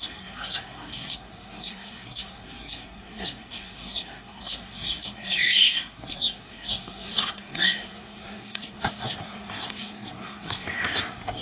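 Wyandotte chick peeping steadily, short high peeps about two a second, over the steady hum of the incubator. The peeping thins out about seven and a half seconds in, and a few sharp knocks follow.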